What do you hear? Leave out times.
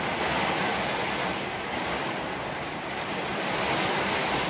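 Heavy rain falling steadily, a dense, even hiss with no thunder claps.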